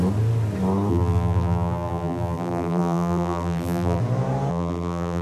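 Renault Clio race car's engine revving hard as it accelerates uphill; the pitch climbs, drops at a gear change about two and a half seconds in, then climbs again.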